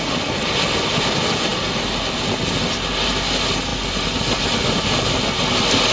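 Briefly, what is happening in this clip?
A 200-gram ground fountain firework burning, a steady rushing hiss of sparks that holds throughout.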